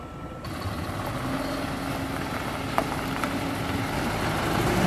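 Diesel engine of an Isuzu flatbed recovery truck running, growing steadily louder, with a single short click about three seconds in.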